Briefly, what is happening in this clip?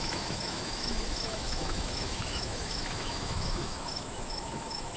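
Insect chorus in the bush.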